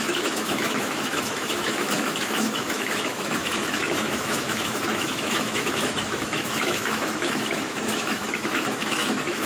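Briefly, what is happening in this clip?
Steady rain falling, an even hiss with dense, fast patter of individual drops striking a surface.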